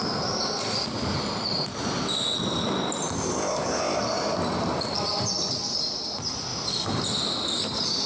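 Basketball game sounds on a hardwood gym floor: players' sneakers squeaking in short high chirps all through, with a few thuds of the ball being dribbled.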